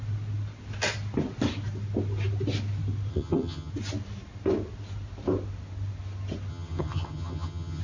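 Footsteps and handling noise of someone walking through rooms with a phone: scattered light knocks and taps, the loudest about four and a half seconds in, over a steady low hum.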